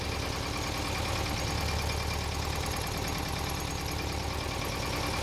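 Volvo Penta MD2B two-cylinder marine diesel running steadily, a fast, even low chugging.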